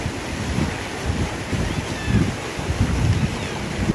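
Wind buffeting the microphone in irregular low gusts over a steady rush of water pouring down an open water slide.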